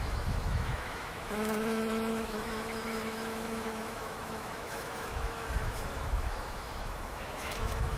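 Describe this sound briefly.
Bees buzzing as they forage on the blossoms of a flowering palo verde tree: a steady hum of many bees.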